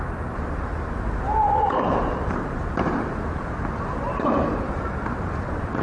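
Tennis rally on a hard court: four sharp knocks of a tennis ball, racket hits and bounces, spaced a second or more apart. A brief squeak comes just before the first.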